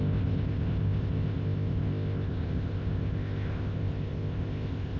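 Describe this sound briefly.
Harley-Davidson Road Glide Special's Milwaukee-Eight 114 V-twin running through Vance & Hines Power Duals headers and Cobra Neighbor Hater slip-on mufflers, holding a steady, loud note while riding.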